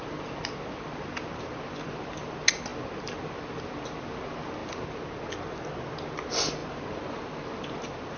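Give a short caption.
People eating boiled eggs: chewing sounds over a steady background hum, with scattered small clicks and taps.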